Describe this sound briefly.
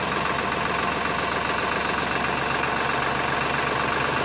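Tractor engine running steadily at an even pace.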